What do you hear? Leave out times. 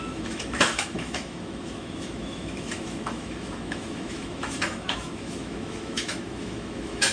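Dishes and kitchenware clinking and knocking as they are handled at a kitchen counter, in scattered sharp strikes.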